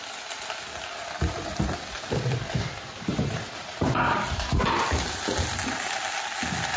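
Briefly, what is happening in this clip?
Onions and chorizo frying in a pan with a soft, steady sizzle, while diced potatoes are tipped in from a wooden board.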